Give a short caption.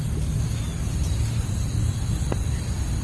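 Outdoor ambience: a steady high insect chirring over a low rumble.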